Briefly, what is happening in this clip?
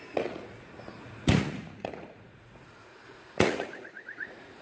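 Brothers "Wacky Tobacky" consumer fireworks cake firing.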